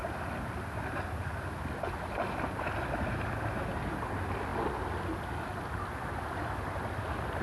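Wind rumbling on the microphone over small waves lapping against shoreline rocks, with a few small splashes about one and a half to two and a half seconds in.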